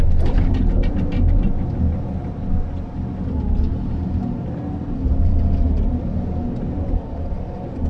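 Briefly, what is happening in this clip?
Komatsu 931.1 harvester heard from inside its cab: diesel engine running under load with hydraulic whine rising and falling as the crane and head move.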